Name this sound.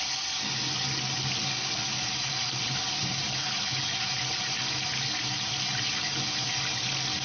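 water tap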